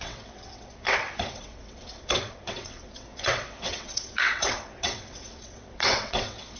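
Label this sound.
slime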